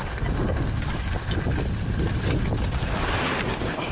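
Wind buffeting an action camera's microphone with skis hissing and scraping over packed snow; near the end a louder hiss of spraying snow as the skier goes down.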